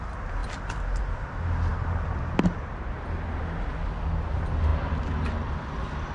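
Outdoor background noise on a car lot: a low, uneven rumble with faint clicks, and one sharp click about two seconds in.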